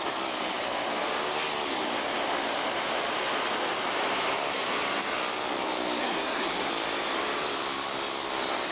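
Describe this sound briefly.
Several quarter midget race cars' small engines running hard on a dirt oval, their pitch rising and falling again and again as the cars pass and go through the turns.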